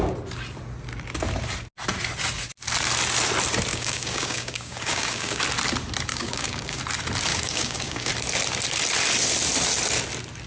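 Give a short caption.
Unboxing handling noise: cardboard box packaging being opened with rustling, scraping and a few sharp knocks.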